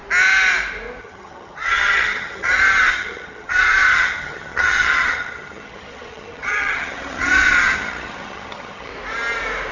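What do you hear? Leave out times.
Rooks cawing: about ten harsh caws at irregular intervals, some coming in quick pairs.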